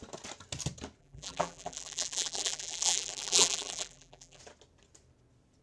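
Foil trading-card pack wrapper crinkled and torn open by hand: a run of crackling that is loudest a little after two and a half seconds in and stops about three and a half seconds in.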